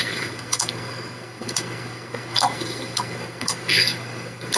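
Scattered sharp clicks from a computer mouse and keyboard, about seven or eight single clicks spaced half a second to a second apart, with a quick little cluster near the four-second mark.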